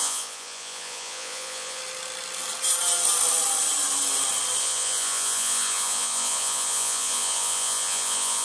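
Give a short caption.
Electric angle grinder cutting into steel, a steady loud grinding hiss with sparks flying.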